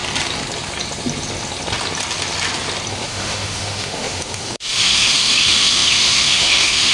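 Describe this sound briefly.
Hot dogs frying in oil in a pan on a gas stove, sizzling steadily.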